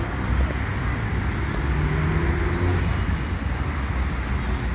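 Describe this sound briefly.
Steady street traffic noise: a low rumble of passing cars and a bus.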